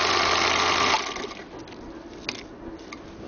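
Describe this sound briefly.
Singer Featherweight 221 electric sewing machine running in three short bursts as it stitches fabric, each run a steady mechanical whir, with clicks and knocks from handling the fabric and machine in between.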